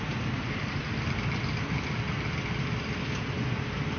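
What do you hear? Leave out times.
Steady rumble of a moving express passenger train heard from inside the coach: wheels and running gear on the rails.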